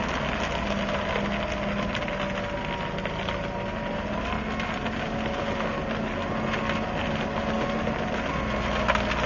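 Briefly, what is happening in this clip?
Ajax self-loading concrete mixer's diesel engine running steadily with a slightly wavering hum, under continual crackling and rattling from the machine.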